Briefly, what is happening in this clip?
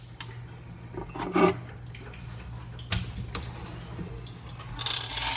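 Scattered clicks and knocks of objects and the camera being handled on a kitchen counter over a steady low hum.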